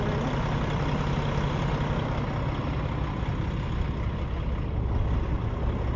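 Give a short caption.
A semi-truck's diesel engine idling steadily.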